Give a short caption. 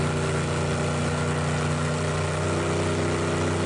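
Mega mud truck's engine running loud at steady revs under load as it churns its big tractor tyres through deep mud.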